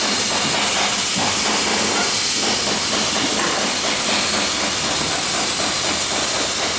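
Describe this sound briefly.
Heavy-duty cylinder-arm triple-feed industrial sewing machine.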